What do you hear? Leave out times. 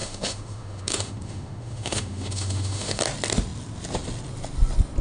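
Plastic bubble wrap and foam packaging crinkling and rustling as wrapped items are handled and pulled from a cardboard box, with a few sharp crackles.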